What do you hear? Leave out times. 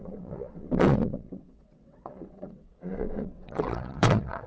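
Water splashing and sloshing around a sea kayak as it is capsized and rolled back upright, heard close at the deck. It comes in loud bursts with a few sharp knocks, with a quieter spell in between.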